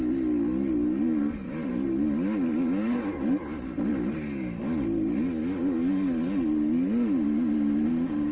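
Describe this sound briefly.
Kawasaki KX250XC dirt bike engine being ridden hard, its revs rising and falling over and over as the throttle is worked and the gears change.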